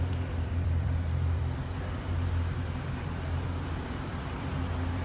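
Car engine idling steadily with a low rumble.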